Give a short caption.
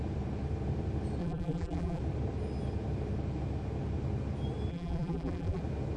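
Cabin sound of a 2012 NABI 416.15 transit bus running in traffic: the Cummins ISL9 diesel drones steadily under road and body rumble, and the ZF Ecolife automatic transmission is barely audible. A couple of sharp rattles and a few faint high chirps come through.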